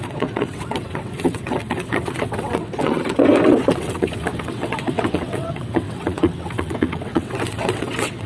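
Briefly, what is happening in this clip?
Domestic pigeons pecking grain off a corrugated metal roof sheet: a dense, irregular patter of quick beak taps.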